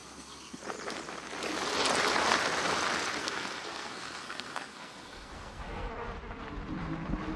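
Fat-tyre electric bike riding along a dirt and gravel track: the tyres' rolling noise swells as it passes and fades away, then wind rumbles on a handlebar-mounted microphone as it rides on.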